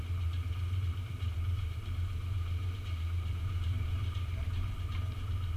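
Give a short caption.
An engine idling steadily close by, a constant low hum that does not rise or fall.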